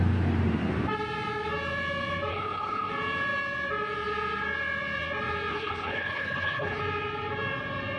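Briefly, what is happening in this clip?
A MAN HLF 20 fire engine's diesel engine running and revving as it pulls away and accelerates.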